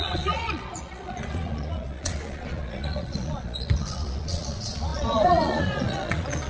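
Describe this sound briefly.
A basketball being dribbled and bouncing on a hardwood gym floor during play, with sneakers squeaking on the court.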